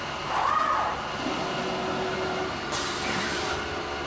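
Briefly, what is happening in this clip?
Tecnoteam Tecnoflex vertical CNC machining center at work, with a steady machine hum throughout. Several clunks and knocks come from the moving spindle head and tool-changer carousel.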